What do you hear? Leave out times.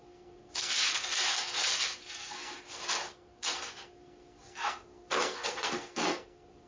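Rustling and clatter of a cookie container being handled as a cookie is taken out and set down, in a string of short noisy bursts over a faint steady hum.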